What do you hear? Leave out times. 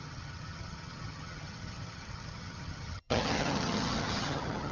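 Steady low outdoor rumble with a vehicle engine running.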